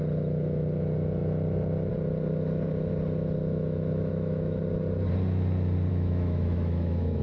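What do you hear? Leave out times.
Yamaha MT-07's parallel-twin engine running at a steady pace under way.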